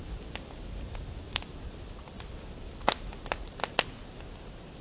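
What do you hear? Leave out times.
Wood fire of kindling burning between two white ash logs, crackling with scattered sharp pops.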